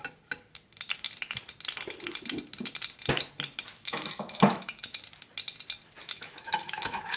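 Metal spoon stirring and scraping lumps of ghee around a metal pan, a string of clinks and scrapes with two louder knocks about three and four and a half seconds in. The ghee sizzles lightly as it melts.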